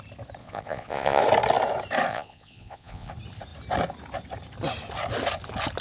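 Puppies eating from plastic bowls, one giving a harsh growl about one and a half seconds in as they jostle over the food, with shorter growls and lapping and chewing around it.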